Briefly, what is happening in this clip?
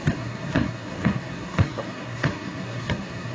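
Cleaver chopping a cucumber into slices on a plastic cutting board.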